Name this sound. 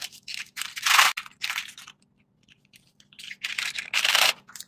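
cup noodle packaging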